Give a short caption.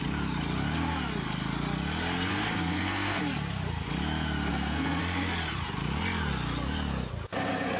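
Farm tractor engine revving up and down, its pitch rising and falling repeatedly.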